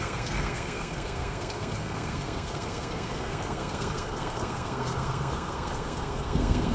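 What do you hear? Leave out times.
Steady rain falling, with scattered drop hits.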